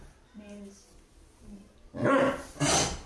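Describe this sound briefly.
Beagle barking in protest at being disturbed.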